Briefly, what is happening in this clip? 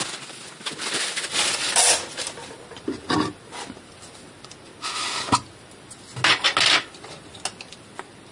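Hands at work on a bicycle fork.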